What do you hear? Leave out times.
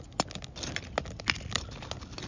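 A metal tool striking and breaking ice frozen along the edge of a tent.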